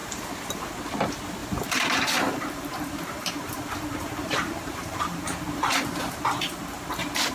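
HP DeskJet GT5810 inkjet printer running a head-cleaning cycle, its pump drawing ink from the tanks to fill the cartridge: a faint steady motor hum that starts about two seconds in, with a cluster of clicks around the same moment and a few single clicks later.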